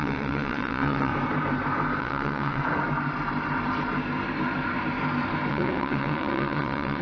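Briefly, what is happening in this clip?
A motor-driven generator rig, a rewound water-pump motor with a belt-driven car alternator, running at a steady speed with an even, continuous hum.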